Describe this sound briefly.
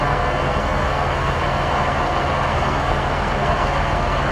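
Motor-vehicle engines running, a continuous, even engine hum like mixed road traffic, with no breaks or sudden events.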